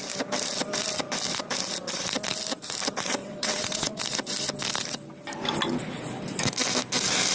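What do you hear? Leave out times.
Stick (electric arc) welding a root pass on a steel tube joint: the arc crackles and sizzles steadily, broken by many brief drops where the arc breaks and restrikes.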